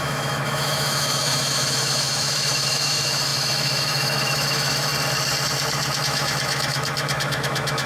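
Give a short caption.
A wood lathe motor runs steadily while a hand tool is held against the rim of the spinning headstock pulley, scraping it, to smooth the pulley's JB Weld repair.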